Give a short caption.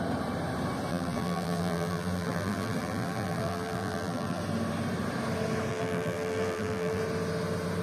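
Hitachi hydraulic excavator's diesel engine running steadily as the machine moves on its tracks through shallow water.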